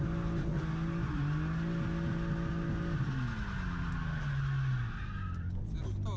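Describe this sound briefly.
A BMW E30's engine revving up and down again and again through drift slides, heard from inside the cabin.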